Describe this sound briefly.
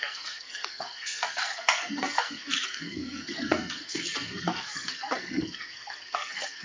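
Soft, irregular rustling and light clicks and knocks of potted plants being handled close to the microphone.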